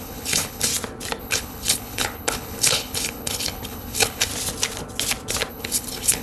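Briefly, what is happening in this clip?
A deck of angel oracle cards being shuffled by hand.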